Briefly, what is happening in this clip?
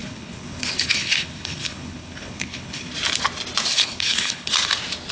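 Slime being pressed by hand into a thin plastic macaron mold: irregular short sticky clicks and crinkles of slime and flexing plastic.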